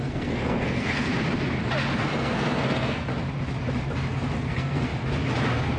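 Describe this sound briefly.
Roller coaster car running along its steel track, heard from on board: a loud, steady rumble of the wheels with a low hum beneath it.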